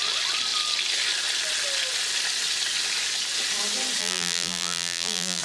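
Poa fish frying in hot oil in a steel karahi: a steady, even sizzle.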